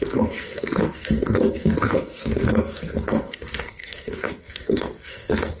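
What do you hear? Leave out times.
Golden retriever licking and grooming his front paw, close up.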